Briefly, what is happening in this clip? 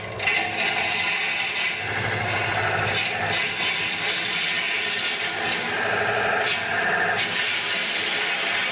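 Lathe tool cutting into a spinning ash bowl blank while roughing out its outside.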